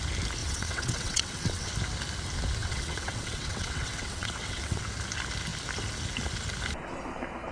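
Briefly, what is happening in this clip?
Banga Mary fish frying in hot oil in a pot over a wood fire: steady sizzling with scattered sharp pops and crackles.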